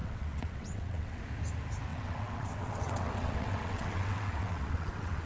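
Steady low rumble of diesel-electric freight locomotives, with a broader noise that swells about three seconds in and fades again, and a few faint high chirps.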